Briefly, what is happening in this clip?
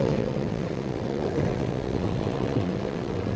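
SACS rigid-inflatable powerboat running at speed through rough water: a steady engine drone under loud rushing of water, spray and wind. A few louder splashes break through.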